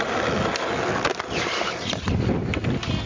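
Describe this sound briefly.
Skateboard wheels rolling over concrete, with repeated clacks and knocks of the board.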